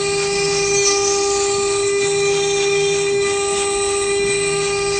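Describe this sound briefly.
BGA rework CNC station's high-speed spindle grinding down an iPhone 7 logic board.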